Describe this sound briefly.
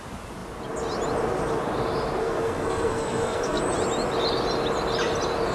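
A train approaching on the line, a steady hum with a held engine-like tone growing slowly louder as it nears. Birds chirp in the background.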